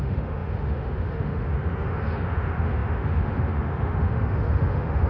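Distant roar of a Boeing 737-800's CFM56-7B turbofan engines at climb power after takeoff, heard as a steady low rumble that grows slightly louder.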